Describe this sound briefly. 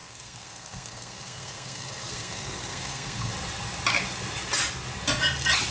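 Millet-and-vegetable paratha frying in ghee on a hot tawa.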